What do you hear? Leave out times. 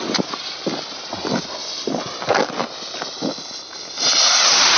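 SP-700 sky rocket lit and launched.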